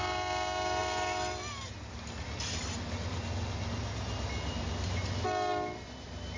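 Horn of an approaching Norfolk Southern GE Dash 9 diesel locomotive: a long multi-tone chord that sags in pitch as it ends, then a short blast about five seconds in, with another starting at the very end. A steady low rumble of the locomotives runs underneath.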